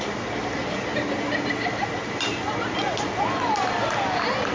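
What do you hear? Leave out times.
Ballpark background of indistinct voices from spectators and players.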